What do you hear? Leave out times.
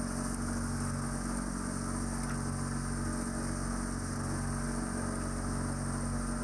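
Steady rushing wind and water noise aboard a sailing catamaran under way, with a low steady hum underneath.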